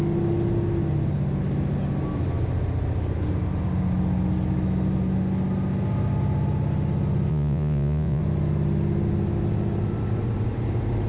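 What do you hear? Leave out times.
Super Hokuto diesel limited-express train under way, heard from on board.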